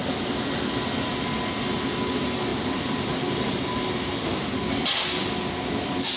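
Passenger train arriving at the station on a far track: a steady rumble of the locomotive and coaches rolling on the rails, with two short bursts of high hiss about four and a half and five and a half seconds in.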